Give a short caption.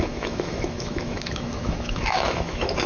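Chewing a fried chicken tender in crispy batter: soft crunches and clicks of the breading.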